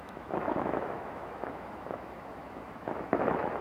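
Fireworks going off: a rolling cluster of bangs about half a second in, a couple of single cracks, and another loud cluster near the end.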